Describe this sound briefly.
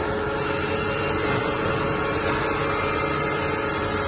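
Supertec G25P-50CNC cylindrical grinder grinding a spinning workpiece under flowing coolant: a steady machine noise of spindle and grinding with a few held tones, and no change in level.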